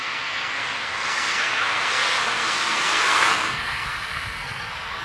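Distant BMW 328 coupe with a straight-six engine, its engine and tyre noise growing louder as the car comes on during a drift run. The noise is loudest about three seconds in, then drops off abruptly and carries on fainter.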